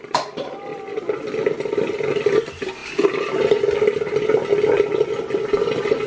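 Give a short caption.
Bathroom tap running steadily into a sink.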